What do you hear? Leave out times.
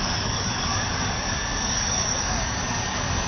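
Jet engine running steadily and loudly while it blasts its exhaust flame at a car: a continuous rush with a thin high whine that rises slightly in pitch.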